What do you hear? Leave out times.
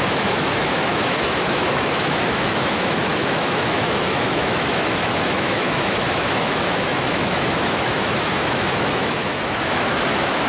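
Whitewater rapids of a fast glacier-fed river rushing over boulders.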